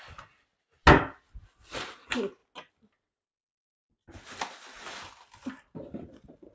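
Kitchen cabinet doors and their contents being handled: a sharp knock about half a second in, like a cupboard door shutting, then a few lighter knocks. Later a plastic bag rustles as it is handled.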